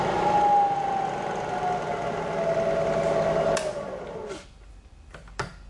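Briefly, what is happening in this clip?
A Bridgeport Series II Special milling machine's 2 hp variable-speed head running quietly, its pitch sliding as the speed is changed.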